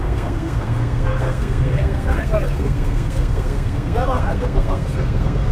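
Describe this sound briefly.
Busy street-market ambience: a steady rumble of road traffic.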